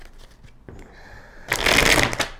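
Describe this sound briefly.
A deck of tarot cards being shuffled by hand: soft rustling and small clicks of the cards.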